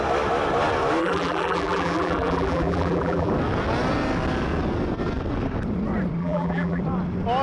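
Snowmobile engine revving hard with a wavering pitch as the sled spins around in deep snow. A steadier low engine note follows in the last couple of seconds.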